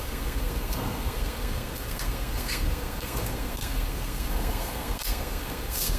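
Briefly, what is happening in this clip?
Irregular small clicks and taps of a Panasonic DMC-TS30 compact camera's plastic body and parts being handled and turned over during disassembly.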